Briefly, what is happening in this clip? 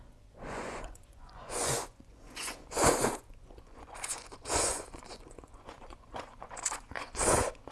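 A person eating hot instant noodles with water spinach close to the microphone: an irregular string of slurps and chewing.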